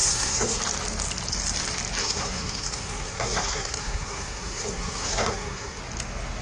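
Tamarind extract sizzling and bubbling in hot oil in a stainless steel pan. The hiss fades gradually, and a metal ladle stirs and scrapes the pan a few times.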